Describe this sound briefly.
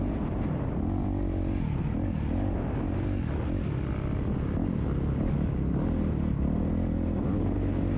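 Honda CRF250R four-stroke single-cylinder dirt bike engine being ridden hard without a break, its pitch rising and falling over and over as the throttle is worked on and off.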